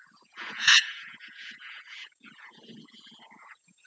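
A single short, sharp burst of laughter from a person about a second in, followed by only faint sound.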